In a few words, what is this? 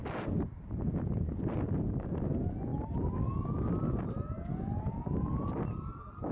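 siren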